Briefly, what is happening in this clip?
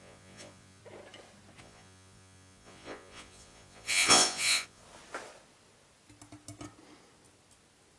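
Bicycle hub parts and hand tools clinking and clattering, metal on metal, while a rear hub is worked on and a disc brake rotor is fitted.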